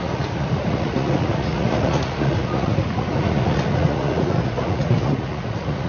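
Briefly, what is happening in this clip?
Interior running noise of a JR West 521 series electric train moving at speed: a steady low rumble of wheels on rail, with a few faint clicks.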